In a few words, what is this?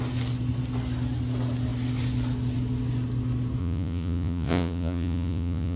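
machine hum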